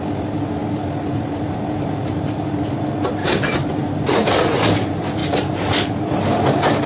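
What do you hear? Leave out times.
A steady machine hum of bakery equipment.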